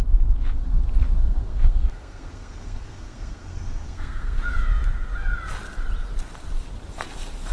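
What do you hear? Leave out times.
Birds singing outdoors, with high trills and chirps.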